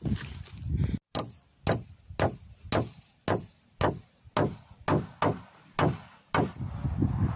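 A machete chopping into a wooden pole: about eleven sharp strokes, roughly two a second, that stop about six and a half seconds in. Wind buffets the microphone near the end.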